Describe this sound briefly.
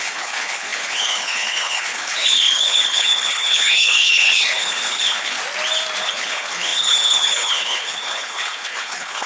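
A studio audience applauding steadily.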